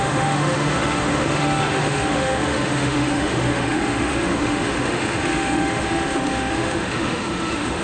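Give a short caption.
Rhaetian Railway rotary snow blower Xrotmt 95403 at work clearing the track: a loud, steady mechanical drone with a strong hiss as the rotor throws snow.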